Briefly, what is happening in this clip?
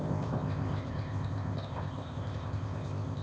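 Steady low hum of running reef-aquarium pumps, with faint trickling and dripping of circulating water.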